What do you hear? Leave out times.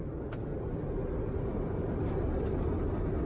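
Airliner vacuum toilet flushing, pulling a strip of toilet paper down the bowl.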